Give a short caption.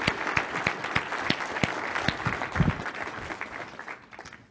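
A crowd applauding.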